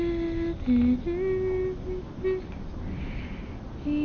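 A woman humming a few short held notes that dip and rise again, trailing off about halfway through.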